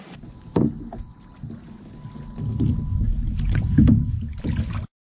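Wind rumbling on the microphone aboard a kayak on open water, louder in the second half, with a single sharp knock about half a second in. The sound cuts out to silence near the end.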